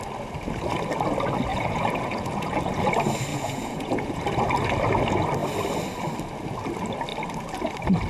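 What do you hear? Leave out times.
A diver breathing through a scuba regulator underwater, heard muffled through a GoPro Hero3+ housing. A steady low rushing and bubbling noise runs throughout.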